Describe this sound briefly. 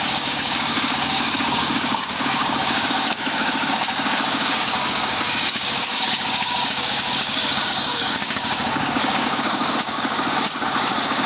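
Stationary engine running steadily and belt-driving a large homemade circular saw blade, with the continuous loud hiss of the blade ripping through lamtoro (leucaena) wood.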